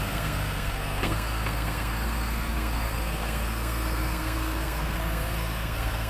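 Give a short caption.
Kubota MU4501 tractor's four-cylinder diesel engine running steadily under load as it pulls a trailer heavily loaded with mud.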